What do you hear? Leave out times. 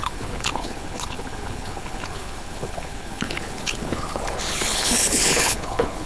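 A person chewing and biting food close to a clip-on microphone: soft boiled egg and biryani rice, with scattered wet mouth clicks and smacks.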